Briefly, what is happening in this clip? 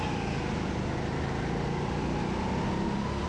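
Go-kart engine running at close range, its revs rising and falling repeatedly as the kart laps the track.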